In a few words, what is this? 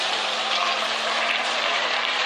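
race car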